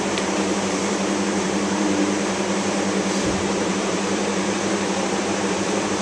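Steady hum and hiss of ventilation or air conditioning, with a soft low thump about three seconds in.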